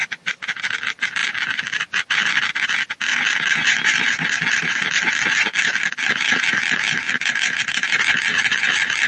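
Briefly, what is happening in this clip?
Thick paint being stirred with a stick: rapid wet, sticky squelching and clicking.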